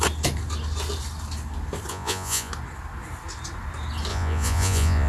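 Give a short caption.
Scattered light clicks and taps from handling and fitting a plastic cap over a cardboard-covered hole patch.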